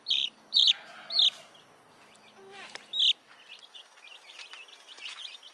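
Chicks peeping: four loud, high peeps in the first few seconds, then a busy stream of soft cheeping from a brood of chicks around a hen.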